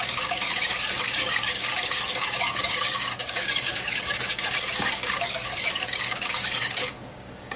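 Wire whisk beating a wet vinegar, sugar and Miracle Whip dressing in a mixing bowl, its wires rapidly scraping and rattling against the bowl. It stops abruptly about six and a half seconds in, leaving a few light taps.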